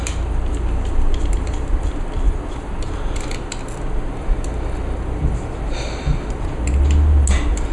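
Scattered light clicks and scrapes of a mini precision screwdriver turning out the tiny screws that hold a solid-state drive's circuit board.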